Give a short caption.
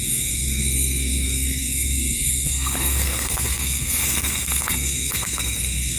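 Steady chirring of night insects, crickets.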